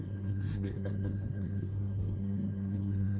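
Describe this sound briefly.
Steady engine drone of an airliner heard inside the passenger cabin.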